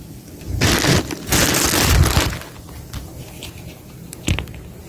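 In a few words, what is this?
dry leaves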